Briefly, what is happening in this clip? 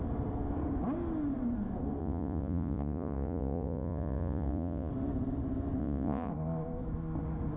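A vehicle engine running at a steady speed over road and wind rumble.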